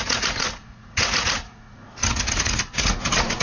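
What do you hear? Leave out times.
Silver Seiko-made Royal Saturn electric portable typewriter being typed on in quick runs of keystrokes, the typebars clacking in three bursts with short pauses between, over the low hum of its running motor. Its top shell is off, with foam sound insulation fitted in the base.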